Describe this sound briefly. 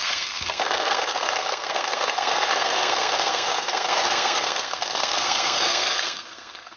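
A cupful of steel pachinko balls poured into the empty back hopper of a 1973 Nishijin Model A pachinko machine.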